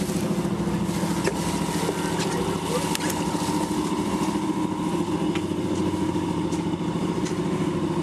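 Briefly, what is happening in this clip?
Boat engine running steadily close by.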